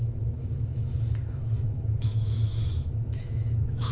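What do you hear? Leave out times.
Steady low rumble and hum of a ship's running machinery heard in a pipe tunnel below decks.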